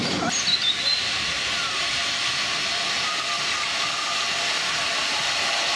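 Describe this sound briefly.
Ride-on miniature railway train running along the track, its wheels rumbling on the rails.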